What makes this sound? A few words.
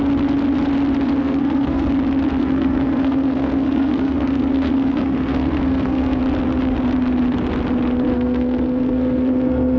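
motorcycle engine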